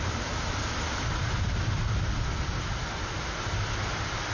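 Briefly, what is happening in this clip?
Steady rain with thunder rumbling several times through it.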